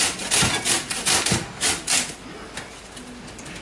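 Horseradish root grated on a metal box grater: quick rasping strokes, about three to four a second, that turn faint about halfway through.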